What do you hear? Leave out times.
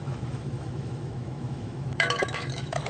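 A few clicks and rattles.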